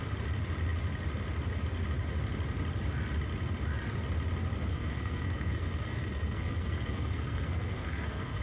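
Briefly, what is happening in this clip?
Diesel engine of a passenger train running steadily at low revs, a continuous low rumble.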